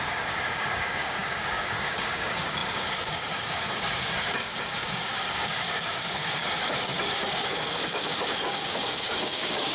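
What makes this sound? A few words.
steam train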